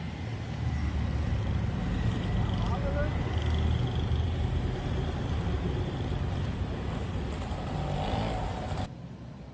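Road traffic with vehicle engines rumbling close by and indistinct voices mixed in; the sound cuts off suddenly near the end.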